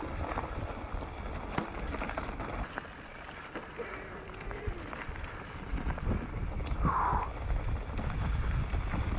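Mountain bike running down a dry, rocky dirt trail: tyres rolling over stones and leaves, with frequent clicks and knocks from the bike rattling, and wind on the microphone. The riding gets louder about five and a half seconds in, and a short high squeak comes about six and a half seconds in.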